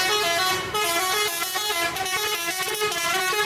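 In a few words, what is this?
bus horn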